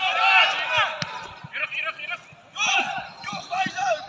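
Voices calling and shouting across a football pitch, too distant to make out words, with a few short dull thuds of the ball being kicked.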